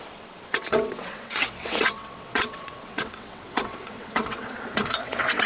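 Cracked aluminium Apex Pro scooter deck being banged and stamped against concrete: a steady run of sharp metal clanks, roughly one every half second, some ringing briefly, turning into a rattling clatter near the end. The deck is already split by the axle.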